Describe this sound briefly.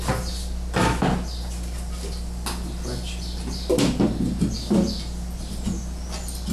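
Knocks and bumps of kitchen cabinet kit panels being handled and fitted into the cabinet carcass.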